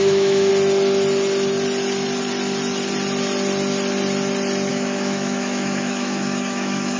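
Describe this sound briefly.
Electric pulverizer mill, a stainless-steel grinding machine for spices and flour, running steadily.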